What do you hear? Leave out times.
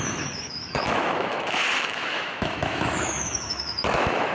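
Consumer artillery ball shells fired in succession.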